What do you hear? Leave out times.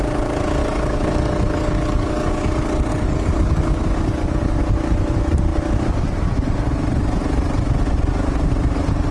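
Kawasaki KLR650 single-cylinder engine with an aftermarket Lexx exhaust, running steadily at cruising speed, heard from the rider's position with wind rumble on the microphone.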